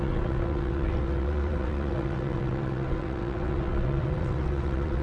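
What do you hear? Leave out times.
Open car ferry's engines running under way.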